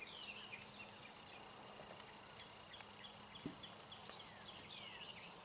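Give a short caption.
Insects chirring in a steady, high, fast-pulsing drone, with birds chirping and trilling now and then over it.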